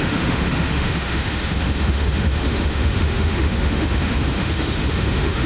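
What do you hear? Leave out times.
Freight train cars rolling past close by: a steady rumble and clatter of steel wheels on the rails.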